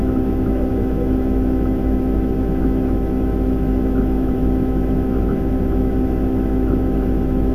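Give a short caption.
Steady electrical hum made of several constant tones over a low drone, unchanging throughout.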